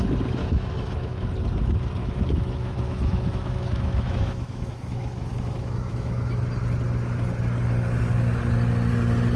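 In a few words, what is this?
outboard motor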